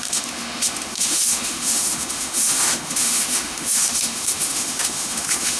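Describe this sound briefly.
A sheet of paper handled and folded by hand: irregular rustles, crinkles and sharp crease snaps throughout.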